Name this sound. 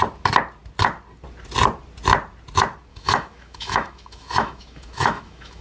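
knife chopping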